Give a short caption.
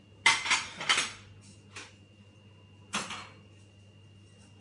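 Dishes and cutlery clattering off to the side in short bursts of knocks and clinks.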